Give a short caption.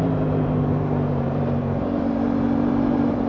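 Aprilia Tuono 660's parallel-twin engine under way, its pitch rising and falling with the throttle.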